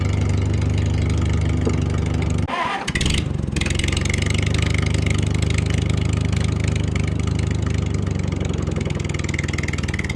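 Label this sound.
tractor engine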